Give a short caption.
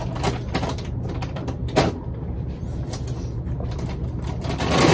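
A puppy chewing and crunching marrowbone dog treats: a fast, irregular run of small crunching clicks.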